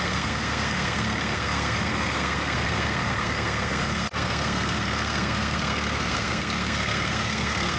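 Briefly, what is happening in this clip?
Eicher 480 tractor's diesel engine running steadily under load, driving a threshing machine that chews through whole mustard plants as they are fed in; the combined engine and thresher din is loud and constant.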